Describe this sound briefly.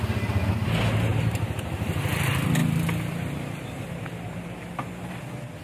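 Motorcycle engine of a motorized tricycle (tricab) running steadily.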